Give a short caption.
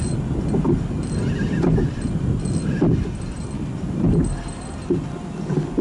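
Wind rumbling on the microphone and water slapping against a plastic fishing kayak.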